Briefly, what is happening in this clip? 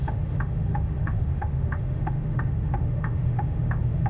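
Low engine and road rumble inside a moving car.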